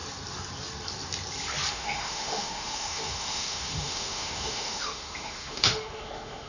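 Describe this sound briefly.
Water from a handheld shower sprayer hissing steadily as it rinses a Doberman puppy's coat in a bathtub.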